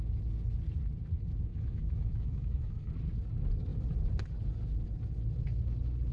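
Steady low rumble of a car on the move, heard from inside the cabin: engine and road noise. One sharp click about four seconds in.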